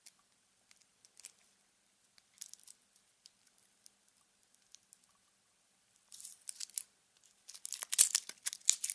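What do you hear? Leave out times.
Foil wrapper of a Kinder Surprise chocolate egg being peeled off by hand.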